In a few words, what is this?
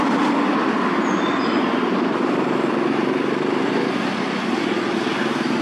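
ambient noise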